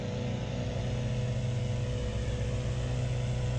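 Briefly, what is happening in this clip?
Engine-driven balloon inflator fans running steadily at full power.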